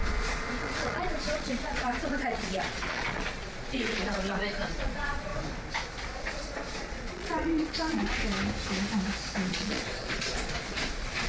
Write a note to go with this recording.
A group of students chatting, Sony PCM D50 + Soundman OKM II